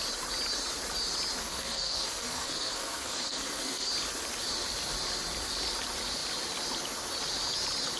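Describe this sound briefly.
Small forest waterfall spilling steadily into a pool, with cicadas calling over it in rapidly pulsing high trills that come and go.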